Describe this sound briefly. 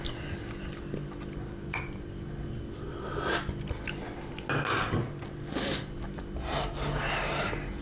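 Drinking from a small ceramic bowl close to the microphone: sips and swallows.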